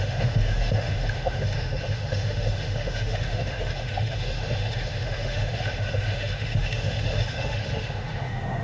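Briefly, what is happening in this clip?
Water streaming and bubbling into a fish tank from its inflow pipe, heard through an underwater camera: a steady rushing noise.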